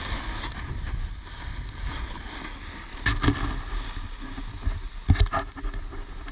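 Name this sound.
wind noise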